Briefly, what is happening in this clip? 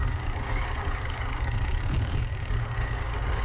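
Gravel bike rolling down a dirt single track: tyres running over the dirt with small rattles and clicks from the bike, under heavy wind buffeting on the action camera's microphone.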